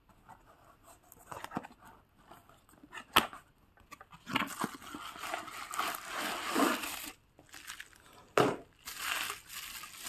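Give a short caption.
Toy packaging being handled and torn open.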